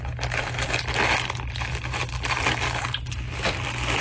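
Clear plastic zip-top packaging bag being opened and handled, its plastic crinkling irregularly, with a couple of sharper crackles about a second in and near the end.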